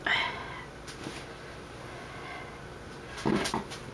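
A cat meowing in the background, one short call just after the start, over low room noise; the cat is described as going crazy.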